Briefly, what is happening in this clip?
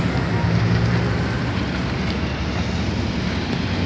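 Road traffic.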